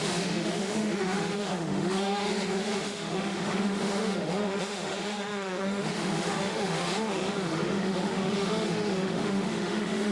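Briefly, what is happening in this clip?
A pack of 125 cc motocross bikes racing together, many engines revving up and down at once, their wavering pitches overlapping.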